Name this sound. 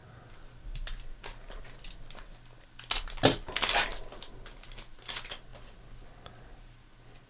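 card pack wrapper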